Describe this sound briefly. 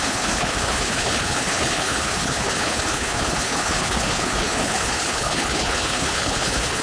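Shiraito Falls, water pouring in many thin streams over a wide rock face, making a steady, even rushing hiss.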